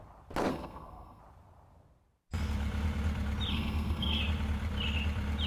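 A single gunshot about half a second in, its crack fading out over a second or so. After a moment of silence comes a steady low hum, with a few short, falling bird chirps over it.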